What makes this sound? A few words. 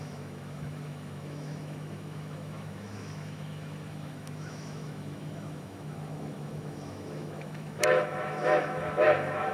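steam whistle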